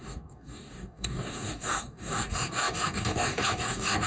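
Fine-grit stone on an Eze Sharp guided rod sharpener being stroked by hand along a steel knife edge, working from heel to point: a quick series of rasping strokes, several a second, starting about a second in.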